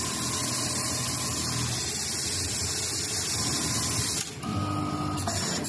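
An automatic mop-pad whipping sewing machine with a JUKI sewing head running fast as it stitches around the edge of an oval mop pad. The steady stitching noise stops abruptly about four seconds in, followed by a shorter, different mechanical sound.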